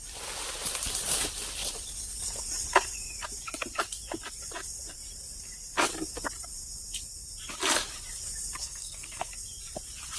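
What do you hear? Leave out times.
An egrek (a long-poled sickle) hacking and scraping at the base of an oil palm's fronds and fruit bunch, in irregular clicks and rasps.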